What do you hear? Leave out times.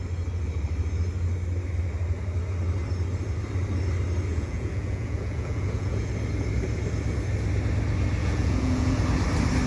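A VIA Rail diesel passenger train pulls out and passes close by with a heavy rumble.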